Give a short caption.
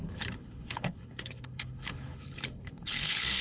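A hand ratchet clicking in irregular short strokes on a bolt.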